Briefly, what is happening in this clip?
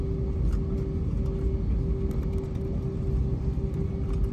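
Jet airliner cabin noise during taxi: a steady low rumble of the engines at idle, with a constant mid-pitched hum and a few faint clicks.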